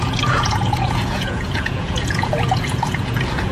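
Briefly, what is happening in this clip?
Wet grated coconut being wrung by hand, and coconut milk trickling through a plastic strainer into a clay pot, over a steady low background hum.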